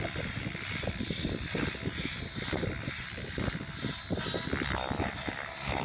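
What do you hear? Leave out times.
Align T-Rex 700E DFC electric RC helicopter flying aerobatics: its main rotor blades whooshing and chopping, with a steady high-pitched whine running throughout.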